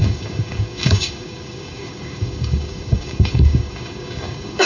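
Soft low thumps and a sharp click from movement, then near the end one short, loud cough.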